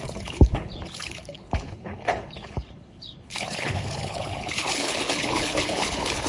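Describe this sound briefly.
A stream of water splashing into a plastic bucket while a hand churns washing powder into it, working it into foam.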